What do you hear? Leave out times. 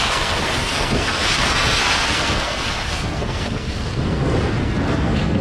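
Water rushing and splashing along a sailboat's hull as it sails through choppy water, with wind buffeting the microphone.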